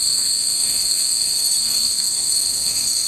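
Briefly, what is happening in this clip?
Cicadas in a steady, high, unbroken chorus.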